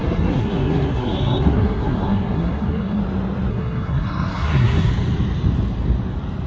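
KTM RC sport motorcycle's single-cylinder engine running steadily at low revs as the bike rolls slowly, its hum easing off about four and a half seconds in.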